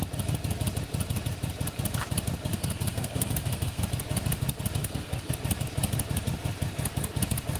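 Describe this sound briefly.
Yamaha Drag Star XVS 1100's air-cooled V-twin, breathing through Silvertail K02 aftermarket mufflers, starting up at once and settling into a steady idle.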